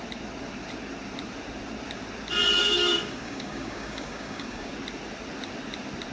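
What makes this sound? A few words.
keyboard clicks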